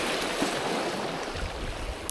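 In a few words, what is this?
sea waves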